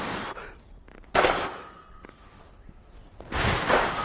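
Three hard, breathy exhalations, each about half a second long, from a man straining through bench press reps with a heavy loaded barbell.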